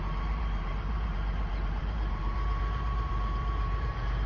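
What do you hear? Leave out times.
Cat D8 bulldozer's diesel engine running under load, heard from inside the cab: a heavy low rumble with a thin steady whine above it that shifts slightly in pitch several times.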